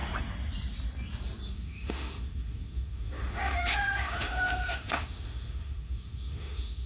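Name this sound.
rooster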